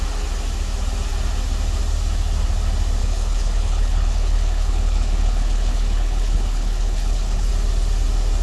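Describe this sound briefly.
Water-sprinkler tanker truck.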